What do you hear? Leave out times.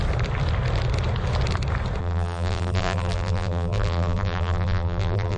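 Mountain bike rolling over a dirt forest trail: tyres grinding on dirt, roots and leaves with scattered clicks and rattles from the bike, over a steady low rumble of wind on the camera microphone.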